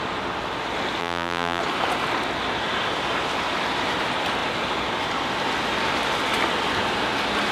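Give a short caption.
A Volvo Penta D3-190 five-cylinder diesel stern drive running at planing speed as the boat passes: a steady engine drone over the rushing hiss of the hull and wake.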